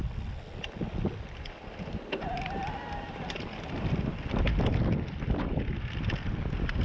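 Mountain bike rolling fast over a rough dirt trail: wind buffeting the camera microphone over the rumble and rattle of tyres and frame on the ground, louder from about four seconds in, with a brief squeal about two seconds in.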